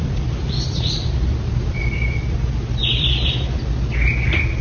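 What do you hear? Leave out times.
A songbird singing.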